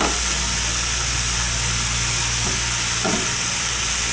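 Chopped cabbage, bean sprouts and onions sizzling in a frying pan, with a slotted spatula stirring and scraping against the pan a few times: twice near the start and twice later on.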